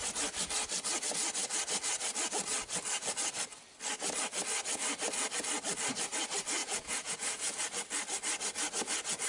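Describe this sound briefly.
Hand saw cutting through a dead, dry log with fast, steady back-and-forth strokes.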